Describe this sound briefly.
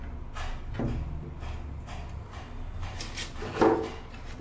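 Handling noise from a 13-inch iPad Pro and its cardboard packaging: scattered light clicks, rubs and knocks.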